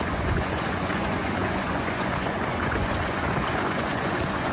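Steady rush of heavy rain and fast-flowing floodwater running over rock, with scattered small splashes.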